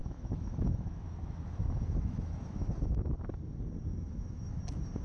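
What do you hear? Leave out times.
Wind buffeting the microphone and tyre rumble from a Gotway electric unicycle riding over pavement, loud and gusty, with a thin steady high-pitched whine throughout.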